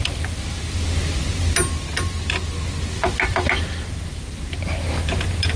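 Light clicks and taps of a small flat pry bar against an AW4 transmission's neutral safety switch as the switch is levered off its gunked-up shaft. A few scattered clicks come first, then a quick run of four about three seconds in, over a faint steady low hum.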